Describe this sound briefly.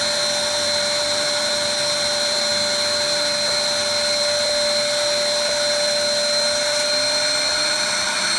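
Tacklife 800 W ash vacuum running steadily with a high motor whine and a rush of air as its hose nozzle sucks up wood-stove ash.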